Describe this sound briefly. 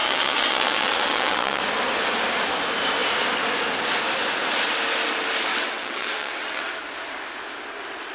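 Airbus A380's four jet engines on final approach.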